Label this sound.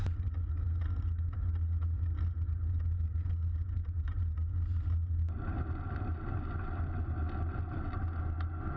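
wind noise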